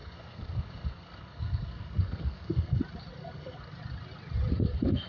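Backhoe loader's diesel engine running during demolition of a concrete building, with several groups of short, heavy low thuds about one and a half seconds in and again near the end as concrete is knocked and broken.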